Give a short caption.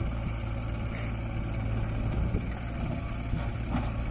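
Diesel engines of a JCB 3DX backhoe loader and a John Deere tractor running steadily, the tractor idling while the backhoe works, with a low hum. There are a few short sharp knocks as the bucket dumps soil into the tractor's trolley.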